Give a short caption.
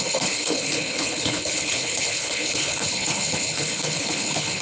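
The small electric motor of a 3D-printed walking spider robot whines steadily as it drives the plastic gears and leg linkages.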